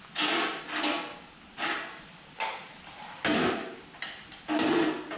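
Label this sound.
drill bits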